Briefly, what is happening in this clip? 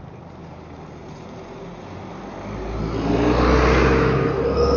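A motor vehicle passing close by on the road.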